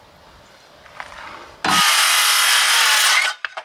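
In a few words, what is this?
power tool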